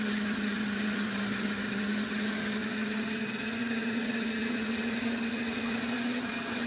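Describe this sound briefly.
TBS Discovery-style quadcopter's electric motors and propellers running in flight, a steady hum heard through the onboard keychain camera's microphone.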